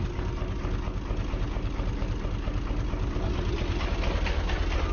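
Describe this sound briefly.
Diesel engine of a UTB U445 DT tractor running steadily.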